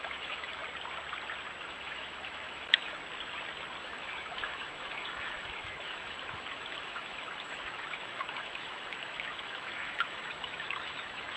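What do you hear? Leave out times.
Shallow stream running steadily over stones, a constant even rush of water.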